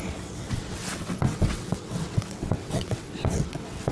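Colored pencil drawing short strokes on paper: faint, irregular taps and scratches, five or six of them.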